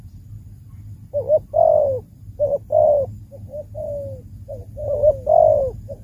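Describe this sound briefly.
Spotted dove cooing: repeated short phrases of low coo notes.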